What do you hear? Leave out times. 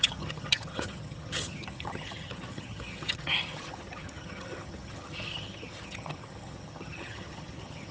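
Mouth sounds of a man eating rice and pork curry by hand: scattered lip smacks and chewing clicks, with a few short louder bursts.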